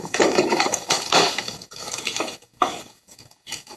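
Cardboard retail box with a clear plastic window being handled and opened: irregular rustling and crinkling of the packaging, with one sharp, louder click about a second in.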